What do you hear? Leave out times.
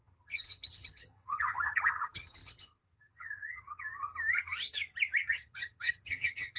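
A white-rumped shama of the Bornean form singing.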